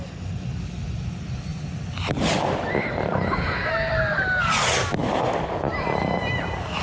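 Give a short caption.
Bottle rockets launching one after another from a rack, set off in turn by a slow-burning cake fuse.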